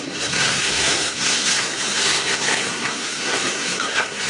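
Crinkling and rustling of a plastic grocery bag being handled, along with the handling of a plastic milk jug as its cap is twisted off.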